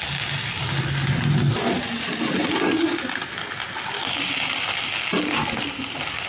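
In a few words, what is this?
frying rice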